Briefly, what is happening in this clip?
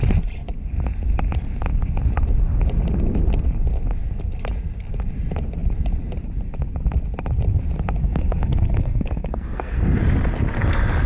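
Mountain bike descending a loose gravel trail: tyres rumbling over stones with frequent sharp knocks and rattles from the bike, and wind buffeting the microphone.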